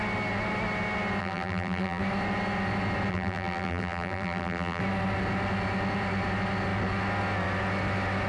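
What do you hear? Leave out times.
Motor and propeller of a model aircraft, heard close up through its onboard camera: a loud, steady drone with a low hum and many overtones that waver slightly in pitch.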